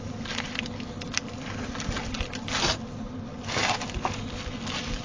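Stiff printed cross-stitch fabric rustling and crinkling as it is handled and shifted, with many small clicks and two louder rustles about two and a half and three and a half seconds in.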